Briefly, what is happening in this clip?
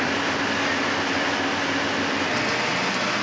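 Steady rushing hiss of a hose spraying firefighting foam, over the steady low hum of the machinery that drives it.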